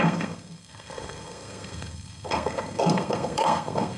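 Batteries being pushed into a toy's plastic battery compartment against its spring contacts: a brief rustle of handling at the start, then about two and a half seconds in a quick run of small plastic clicks and scrapes.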